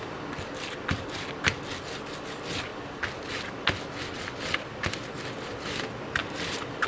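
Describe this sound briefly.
A rubber brayer rolled over paper with raised, dried fibre-paste texture: a faint rubbing with many small, irregular clicks and ticks.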